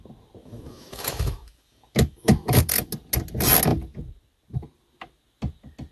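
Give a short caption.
Hand ratchet driver turning T20 Torx screws into the dash to hold the radio, clicking rapidly in several runs with short pauses between them.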